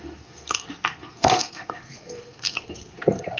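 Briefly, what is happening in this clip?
Close-up chewing and crunching of crunchy chocolate chip cookies: irregular sharp crackles.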